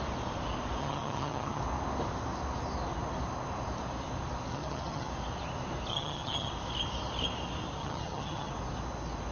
in the parking lot, traffic sound, early morning, birds chirping
Zoom H2n MS+XY